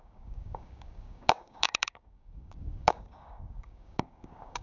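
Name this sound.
pistol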